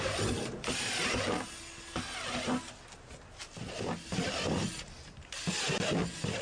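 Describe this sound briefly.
Cordless drill boring a series of holes through the thin plastic wall of a 32-gallon trash can, perforating it for use as a sump pit liner.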